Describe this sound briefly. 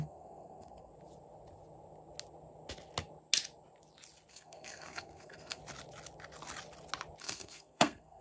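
Slime worked by hand: irregular sticky crackles and small popping clicks.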